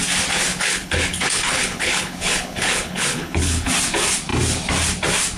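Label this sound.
paintbrush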